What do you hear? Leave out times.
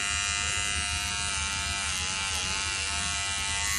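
Cordless electric pet hair clipper buzzing steadily as it trims the overgrown fur tufts between a cat's paw pads.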